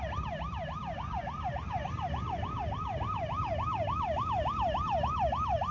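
Emergency vehicle siren in a fast warble, its pitch sweeping up and down about four times a second over a low rumble.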